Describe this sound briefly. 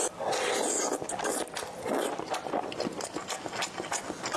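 Close-miked mouth sounds of eating skewered offal and noodles in chili oil: steady wet chewing and smacking, a dense run of small sticky clicks and crackles, with slurping as noodles are sucked in.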